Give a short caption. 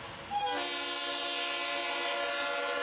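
A diesel freight locomotive passing close, its engine and steel wheels on the rails making a steady, noisy rumble. After a cut, a distant approaching freight's multi-note air horn sounds two long blasts, a short one and another long one: the standard grade-crossing signal.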